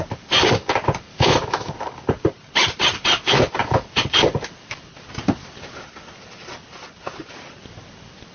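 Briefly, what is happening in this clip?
Cordless drill driving screws down through a wooden pontoon deck. It comes in short runs of the motor.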